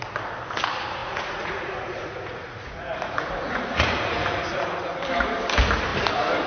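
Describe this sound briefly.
Table tennis ball clicking sharply off bats and the table again and again through several rallies, with voices murmuring in a large hall.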